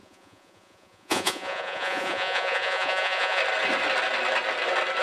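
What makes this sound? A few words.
golf putter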